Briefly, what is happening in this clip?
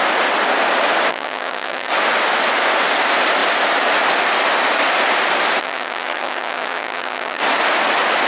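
Ocean surf washing on a rocky shore: a steady, even rush of waves with only slight swells and no distinct breakers.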